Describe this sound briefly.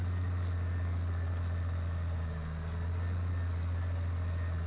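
Case IH CVX 1170 tractor's diesel engine pulling a plough through hard ground, heard from inside the cab: a steady low drone of an engine under heavy load.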